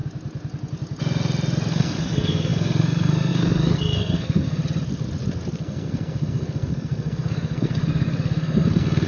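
Motorcycle engine idling with an even, quick pulse, then pulling away about a second in, louder, and running on as the bike rides.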